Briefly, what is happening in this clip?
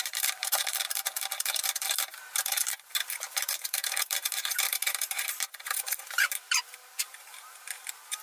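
Rapid metallic clicking and rattling of steel nuts and threaded rods being worked by hand on a steel welding table.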